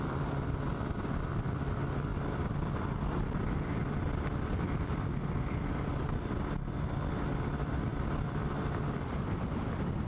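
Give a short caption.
Yamaha Aerox scooter's single-cylinder engine running steadily at cruising speed while accelerating gently, with wind and road noise rushing over the microphone.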